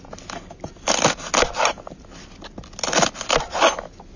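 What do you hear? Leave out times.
Large kitchen knife chopping green beans on a wooden cutting board.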